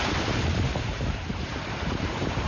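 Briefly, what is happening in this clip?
Small sea waves washing in and breaking on the beach, a steady surf hiss that swells and eases, with wind rumbling on the microphone.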